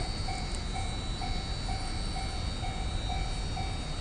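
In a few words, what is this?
crossing bell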